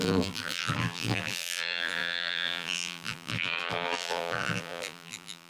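Typing on a computer keyboard: irregular runs of key clicks.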